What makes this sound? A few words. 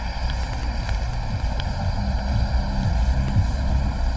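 car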